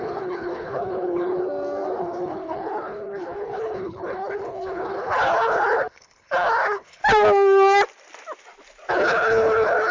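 Pack of Gascon Saintongeois hounds baying together in a continuous overlapping chorus, the cry of hounds on wild boar. About five seconds in, it cuts to a single hound giving four loud, separate drawn-out bays, the longest a held howl.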